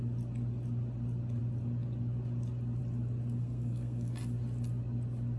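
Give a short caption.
A steady low hum throughout, under faint wet squishy chewing and small handling clicks as someone eats a chicken sandwich.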